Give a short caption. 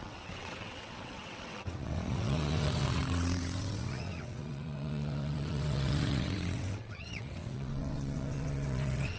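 An ATV engine running close by, with a low steady rumble.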